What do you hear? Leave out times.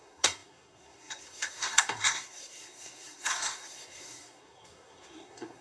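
Kitchen stovetop sounds: one sharp metallic clink.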